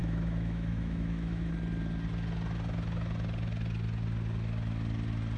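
Yellow emergency rescue helicopter running steadily nearby, its rotor and turbine engines making a constant low drone that does not change.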